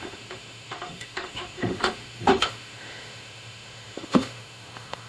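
Chicken house door being latched: a series of scattered clicks and knocks as the hook is worked into place.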